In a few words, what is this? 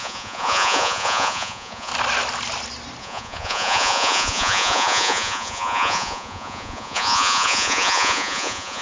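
RC car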